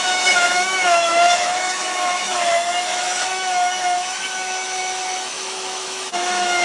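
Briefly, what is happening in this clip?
Electric router running on a sliding jig, planing flat a thick timber tabletop.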